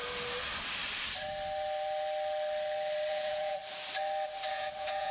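Metre-gauge steam locomotive hissing steam as it moves. About a second in, its steam whistle sounds a loud, steady two-note chord, broken briefly a few times near the end.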